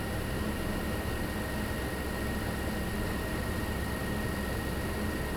ventilation and heating system in the cellar of the house timmering.
also location of a video installation by Dominik Lejman during the biennale for international light art
Nordrhein-Westfalen, Deutschland, European Union